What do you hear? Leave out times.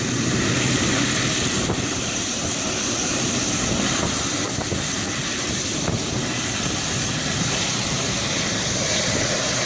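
Boeing 777's twin jet engines running as the airliner taxis past, a steady loud jet rumble and hiss that swells and eases a few times, with wind buffeting the microphone.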